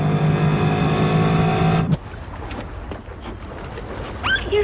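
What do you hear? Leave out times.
Motorboat engine running steadily under a haze of water and wind noise, with scattered splashes.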